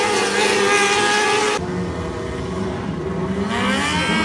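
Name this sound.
race car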